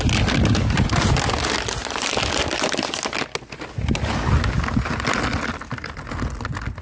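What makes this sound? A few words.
crinkling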